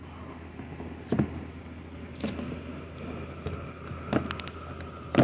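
Hard plastic knocking and clicking as plastic tub enclosures are handled and a lid is opened: about five separate knocks, the loudest near the end.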